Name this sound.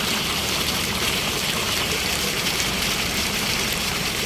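fountain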